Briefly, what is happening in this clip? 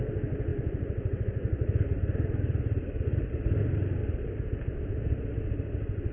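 Motorcycle engine running at low speed as the bike rolls along, a steady, fast, even pulsing.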